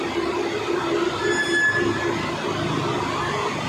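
Steady background hum and hiss, with one short high-pitched tone lasting under a second about one and a half seconds in.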